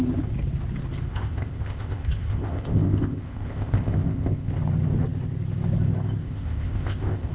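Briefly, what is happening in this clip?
A truck engine running under load on a trail, its revs wavering up and down, with wind buffeting the microphone and scattered knocks and crunches from the vehicle over rough ground.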